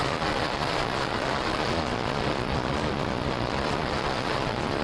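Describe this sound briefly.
Piaggio NRG 50cc two-stroke scooter engine, fitted with a Polini variator kit and Leovince ZX exhaust, accelerating hard from a standstill at full throttle.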